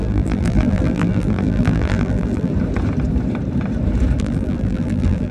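Cabin noise of an Airbus A320-family airliner on its landing roll, heard from inside over the wing: a loud, steady rumble of the engines and the wheels on the runway, with light rattles, as the plane slows with its ground spoilers raised.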